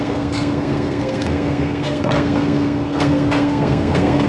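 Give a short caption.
Kitchen working noise: a steady machine hum under a low rumble, with scattered clinks and knocks of utensils and dishes.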